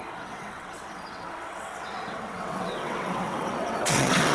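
A single shot from a French M1866 Chassepot 11 mm needle rifle firing a combustible paper cartridge, about four seconds in, loud and sharp and fading out over about half a second. Steady background noise comes before it.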